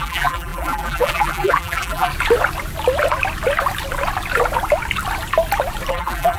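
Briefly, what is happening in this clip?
Water gently lapping and trickling at a shoreline: a steady, irregular patter of small splashes and drips.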